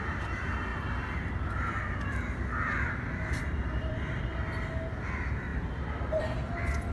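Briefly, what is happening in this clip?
Crows cawing over and over, many short harsh calls in quick runs.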